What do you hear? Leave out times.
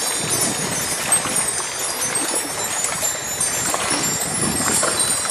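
Small hanging metal bells or wind chimes tinkling in the breeze: many brief, high-pitched rings scattered irregularly.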